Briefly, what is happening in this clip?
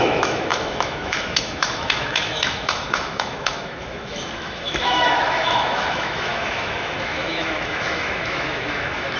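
Table tennis ball bouncing.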